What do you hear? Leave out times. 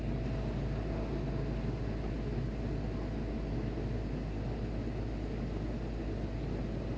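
Steady drone of shipboard machinery: a deep low hum under an even rumble.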